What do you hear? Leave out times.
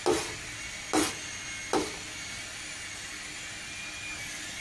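Cooking utensils clinking and scraping against pots and dishes: runs of quick taps and clinks.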